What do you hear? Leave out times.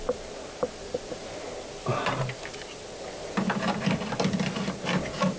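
Scattered small clicks, knocks and rustles of hands handling objects at a portable cassette tape recorder, in irregular clusters.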